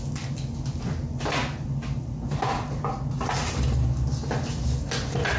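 Cardboard packaging being handled: scattered light knocks, taps and scrapes as hands dig into a camera box.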